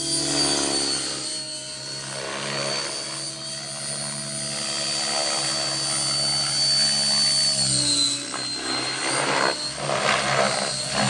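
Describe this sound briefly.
Outrage Fusion 50 radio-controlled helicopter flying 3D aerobatics. Its rotors and power unit give a steady high whine, rising and falling in pitch and swelling and fading in loudness as it manoeuvres and passes.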